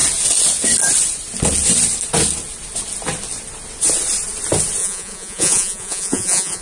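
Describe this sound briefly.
Irregular footsteps and scuffs of rubber boots on rock, with clothing rustling, as a man clambers down a rock slope and sits.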